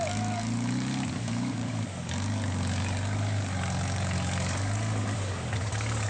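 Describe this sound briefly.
Tractor engines working through a muddy course, the engine note rising and falling as the throttle is worked.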